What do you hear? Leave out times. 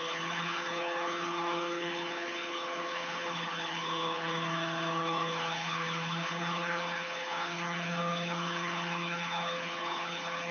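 Rotors of a small drone in a spherical cage, whirring in flight: a steady buzzing hum whose pitch shifts slightly up and down as it hovers and manoeuvres.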